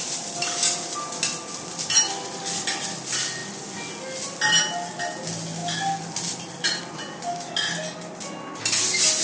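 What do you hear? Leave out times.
Bean sprouts and pea shoots sizzling on a hot teppanyaki griddle, with a metal spatula and knife clicking and scraping on the steel plate.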